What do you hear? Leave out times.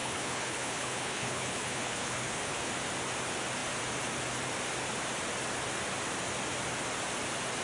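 Steady rush of wind and engine noise on a camera mounted outside a Formula One class race plane in flight, with a low steady drone underneath. The level does not change throughout.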